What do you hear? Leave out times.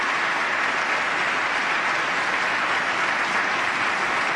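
Long, steady applause from the members of Congress at a joint session, in response to a line of a speech.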